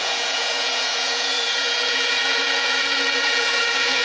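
A large outdoor crowd cheering in a steady, loud roar that swells slightly about halfway through, answering a pause in a speech.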